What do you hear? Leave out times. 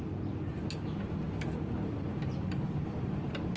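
Scattered light metallic clicks of wrenches working the steel injector fuel-line nuts on a diesel engine.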